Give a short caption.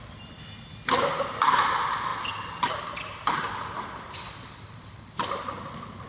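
Frontenis rally.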